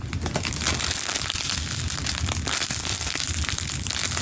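Clear plastic packaging bag crinkling and crackling in quick, irregular bursts as the bread-loaf squishy inside it is squeezed and handled.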